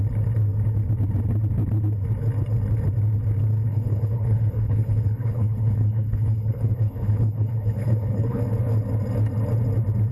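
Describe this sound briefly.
Loud, steady low rumble of a bicycle ride over city streets, picked up by a handlebar-mounted action camera in its housing, with motor traffic running alongside.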